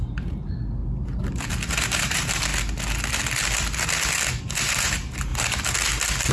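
Rapid plastic clicking and clacking of a 3x3 speedcube being turned fast through a timed solve, starting about one and a half seconds in and lasting about five seconds. It ends with a loud thud as the solved cube is set down and the timer is stopped.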